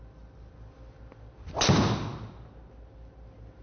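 Driver head striking a teed golf ball: one loud, sharp crack about two seconds in that dies away over half a second. It is a solid, well-struck hit.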